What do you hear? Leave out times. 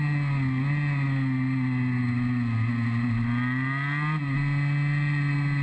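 KTM SX 144 two-stroke single-cylinder engine, heard from on the bike at speed, its pitch climbing under throttle and falling off again in repeated waves, with a few sharp breaks in the note as the rider shifts or shuts the throttle.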